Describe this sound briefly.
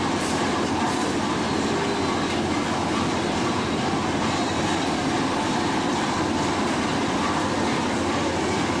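Fishing boat's engine running, a steady drone that fills the hold.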